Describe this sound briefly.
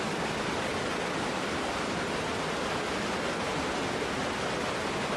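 Small waterfall pouring into a rocky pool.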